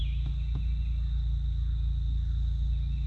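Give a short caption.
A steady low hum with a steady high buzz and a few short bird chirps.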